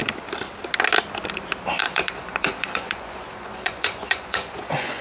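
Hands handling wires and a throttle cable at the engine of a backpack brush cutter: scattered sharp small clicks and rustles, coming in little clusters about once a second.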